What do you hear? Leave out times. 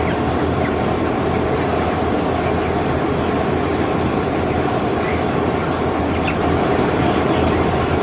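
A large flock of 22-day-old broiler chickens cheeping over a loud, steady mechanical drone inside the broiler shed.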